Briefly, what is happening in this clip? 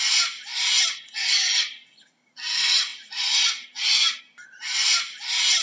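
Cockatoo calling.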